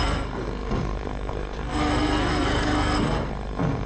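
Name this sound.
telephone bell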